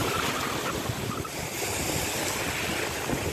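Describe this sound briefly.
Wind buffeting the microphone over the steady wash of small sea waves.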